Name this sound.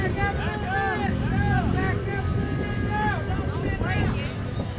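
vehicle engine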